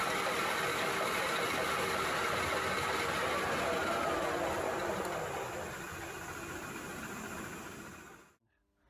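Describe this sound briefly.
A 1K62 screw-cutting lathe running, its geared headstock giving a steady whine with the chuck spinning as a small part is turned.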